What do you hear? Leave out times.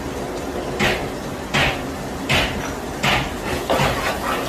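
Boiled chickpeas cooking in spiced oil in a wok.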